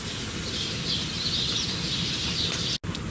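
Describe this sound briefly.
Wood fire burning in a steel fire basket, with a few sharp crackling pops, and birds chirping in the background.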